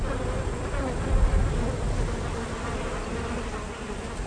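Insects buzzing over a steady low rumble.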